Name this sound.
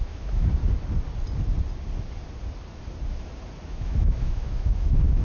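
wind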